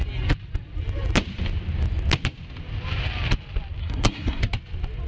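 Fireworks salute: aerial shells bursting in a string of sharp bangs, about eight in all, over a continuous low rumble of launches and echoes.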